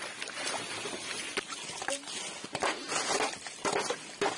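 Muddy stream water being splashed and bailed out by hand and with a metal pan, emptying a pool to catch fish. A quick run of sharp slaps and knocks starts about a third of the way in.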